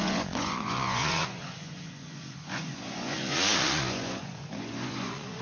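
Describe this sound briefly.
Motocross dirt bike engines revving hard on a dirt track, the pitch repeatedly rising and falling with throttle and gear changes.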